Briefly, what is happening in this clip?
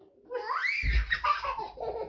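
Young child laughing in bursts of belly laughter while being swung in a blanket.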